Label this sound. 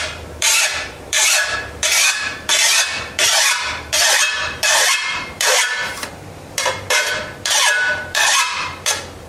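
hand file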